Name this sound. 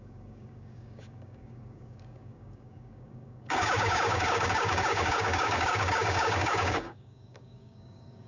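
engine starter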